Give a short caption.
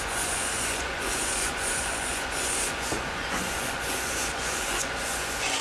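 Pencil lead scratching and rubbing on drawing paper as a circle is gone over again with firm pressure.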